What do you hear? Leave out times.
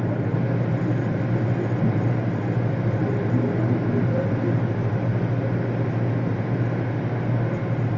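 Ferry's engines running with a steady low drone, heard on board as the boat comes in to dock.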